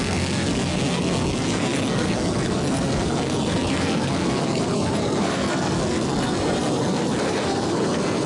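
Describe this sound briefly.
Zlin Z-50 M aerobatic plane's 180 hp piston engine and the rush of airflow over a wing-mounted camera, a loud, steady noise.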